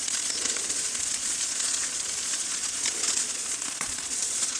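Fish fillets sizzling on the grate of a charcoal kettle grill: a steady hiss with a few sharp pops, two of them about three and four seconds in.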